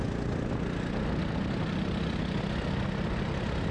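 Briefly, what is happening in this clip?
Sodi kart's engine running hard around a circuit, its note rising and falling with throttle through the corners.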